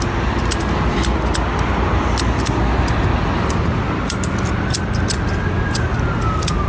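Hand pruning shears snipping twigs and leaves in a quick, irregular run of sharp clicks, over a steady low traffic rumble. A faint siren-like tone slowly rises and then falls from about halfway through.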